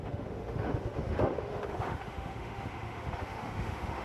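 Wind buffeting the microphone on a moving motorcycle, over the rumble of the engine and road noise.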